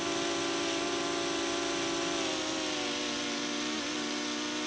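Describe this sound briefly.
DJI Phantom 2 quadcopter's brushless motors and propellers droning steadily close to the onboard camera.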